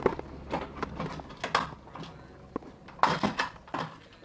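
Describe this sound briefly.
Irregular plastic clicks, creaks and knocks from an Amewi Apace Gallop's RC transmitter housing being handled and pried apart with a screwdriver.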